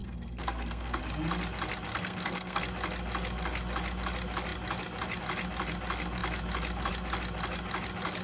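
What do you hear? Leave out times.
Sewing machine stitching a leather seam: a steady motor hum under a fast, even run of needle strokes.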